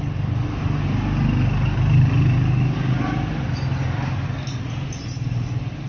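A motor vehicle engine running nearby, a low steady hum that grows louder about one and a half seconds in and then eases off. A few light clicks come about three and a half seconds in and again near the end.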